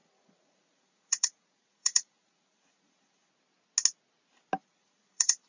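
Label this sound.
computer clicks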